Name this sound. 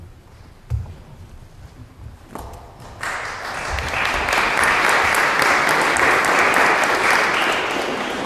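applause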